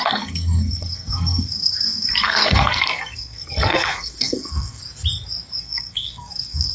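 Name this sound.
water splashing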